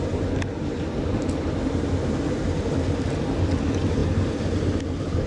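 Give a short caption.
Small boat's engine running steadily, with a few sharp clicks scattered over it.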